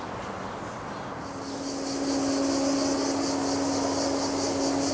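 Cicadas singing in a pulsing high chorus that starts about one and a half seconds in, over a steady low hum. Before that, a couple of short high bird chirps sound against a light hiss.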